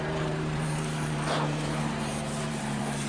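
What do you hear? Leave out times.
Lada Niva's engine running at low speed as the car crawls over rough dirt ground.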